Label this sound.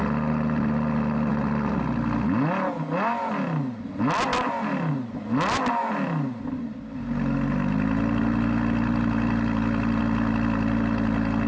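car engine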